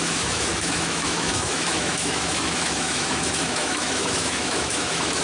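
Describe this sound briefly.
Steady mechanical din of snack-factory packing machinery running, with rapid clicking and a low hum through most of it.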